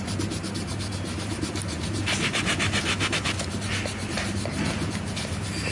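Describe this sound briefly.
Red colored pencil scratching back and forth on sketchbook paper as a drawing is shaded in.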